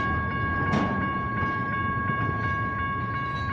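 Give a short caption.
Two General Signals Type 1 crossing bells ringing continuously, each at its own pitch, over the rumble of a BNSF double-stack intermodal train rolling past.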